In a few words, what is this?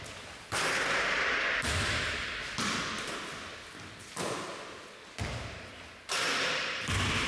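basketball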